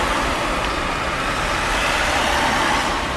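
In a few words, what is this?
engine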